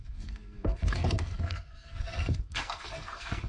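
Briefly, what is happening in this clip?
Knocks and clatter of a wooden deck hatch board being lifted and handled on a wooden fishing boat's deck planks, many sharp knocks over a steady low rumble.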